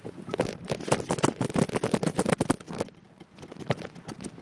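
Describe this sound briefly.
A quick, irregular run of clicks and knocks.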